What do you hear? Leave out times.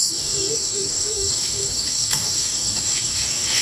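Steady, high-pitched chorus of insects chirping.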